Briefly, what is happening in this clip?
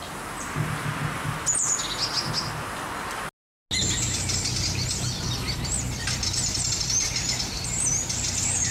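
Songbirds singing.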